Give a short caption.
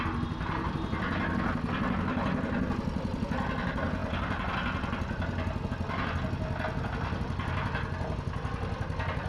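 Small petrol engine of a mini concrete mixer running steadily, driving the drum through a double pulley belt reduction.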